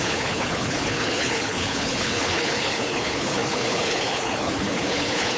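Double-stack intermodal freight train rolling past at close range: the steady, loud noise of steel wheels running on the rails under loaded well cars.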